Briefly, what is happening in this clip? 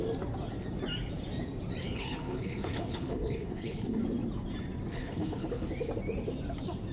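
Several caged birds chirping over and over in short calls.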